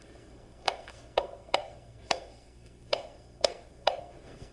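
Wall rocker light switch being clicked on and off repeatedly: about seven sharp clicks at uneven intervals.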